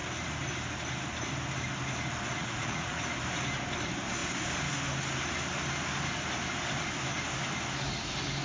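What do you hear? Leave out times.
Specialty Equipment Futura Millennium touchless automatic car wash running a high-pressure spray pass: a steady hiss of water jets over the low hum of the pump.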